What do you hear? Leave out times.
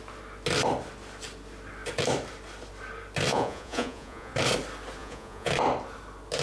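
A kitchen knife slicing an onion on a wooden cutting board.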